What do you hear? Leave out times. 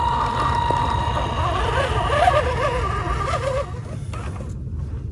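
Electric motor and gearbox of a scale RC rock crawler whining as it creeps over boulders, the pitch wavering with throttle and load, over a steady low rumble.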